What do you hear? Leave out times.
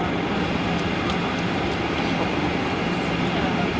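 Steady cabin noise of a Boeing 737-800 taxiing on its CFM56-7B turbofans, heard from inside the cabin: an even rushing hum with a steady low drone under it.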